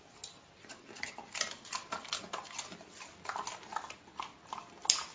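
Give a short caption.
Two golden retrievers tussling over a soft plush toy: a run of short, irregular snuffling and mouthing noises.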